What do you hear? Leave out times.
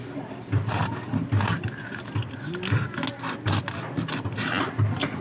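Small knife scraping and cutting along a fish on a wooden board as the fish is split open and cleaned: irregular short scrapes and light knocks of the blade against the board.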